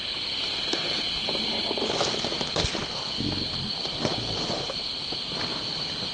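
A steady high-pitched insect buzz in the forest, over soft footsteps on the trail. One sharp crack about two and a half seconds in is the loudest sound.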